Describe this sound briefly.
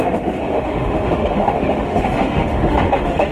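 Steady rumble and clickety-clack of a moving passenger train's wheels on the rails, heard from inside a coach.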